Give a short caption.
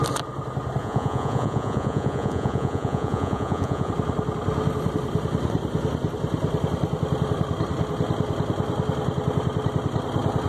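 Small Mokai motorized-kayak engine running at low throttle.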